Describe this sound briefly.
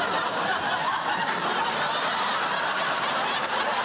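Studio audience laughing, a dense mass of many voices that goes on steadily.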